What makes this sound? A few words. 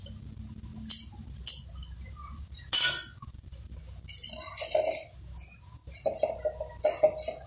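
spoon and jar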